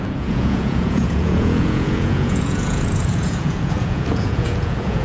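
Steady street traffic: a low rumble of passing vehicles, with a brief high whine in the middle.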